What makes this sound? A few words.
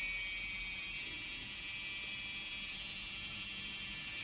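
RC truck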